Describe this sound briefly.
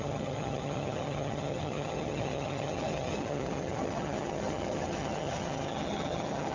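Class 450 Siemens Desiro electric multiple unit running past along the platform: a steady rumble of wheels and running gear.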